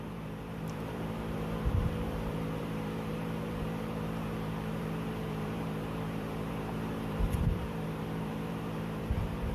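A steady mechanical hum made of several even tones, with a few soft low thumps.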